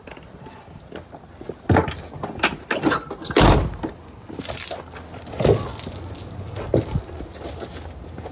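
A series of sharp knocks and thumps, the loudest about three and a half seconds in, from a long-handled wash brush and other washing gear being handled close by.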